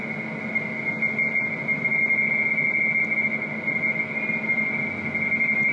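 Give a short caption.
Radioteletype (RTTY) signal on the 17 m amateur band, coming from a receiver's speaker: a two-tone data warble near 2 kHz over steady radio hiss.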